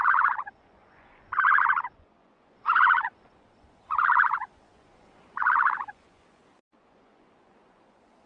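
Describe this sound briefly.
Ostrich calling.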